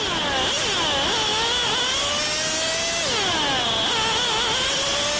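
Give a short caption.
Go-kart engine at close range, running hard around a circuit: its pitch climbs steadily on the straights and drops sharply each time it brakes for a corner, several times over. The sound is very loud throughout, close to clipping.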